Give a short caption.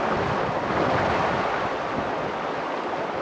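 Steady rushing noise of a river's flowing water.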